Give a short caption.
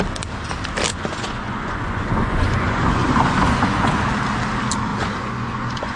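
A car passing on the street.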